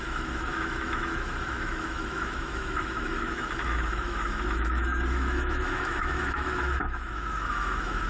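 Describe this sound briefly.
Vintage Dodge Power Wagon truck driving on a rough trail.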